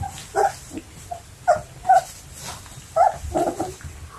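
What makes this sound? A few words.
puppy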